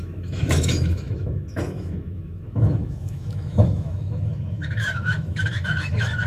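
Metal clanks and knocks from handling the hardware at the front of a wooden flatbed trailer, over a steady low hum. About five seconds in, a quick run of high, squeaky clicks starts.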